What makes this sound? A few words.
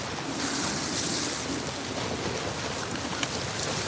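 waves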